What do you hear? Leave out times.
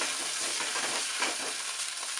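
Sliced mushrooms sizzling in hot oil in a non-stick frying pan on a gas burner, the pan shaken and tossed with short knocks and scrapes.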